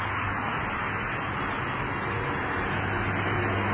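Road traffic passing: a steady rush of tyre and engine noise, with a low engine hum that grows a little louder about three seconds in as a car approaches.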